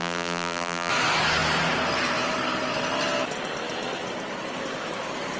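Motorcycle engine passing close by, loudest about one and a half seconds in, then dropping away about three and a half seconds in.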